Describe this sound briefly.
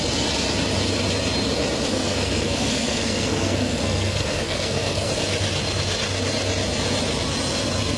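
Long freight train hauled by diesel locomotives running past, a loud steady mix of engine rumble and rolling noise.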